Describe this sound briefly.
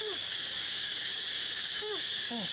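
A steady, high-pitched insect chorus drones throughout.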